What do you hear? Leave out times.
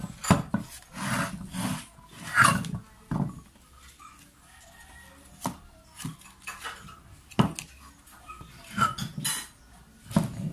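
Handling noise from a small electric water pump being picked up, turned over and set down by hand on a tabletop: irregular knocks and clunks of its metal body, with a few sharp clicks and rubbing in between.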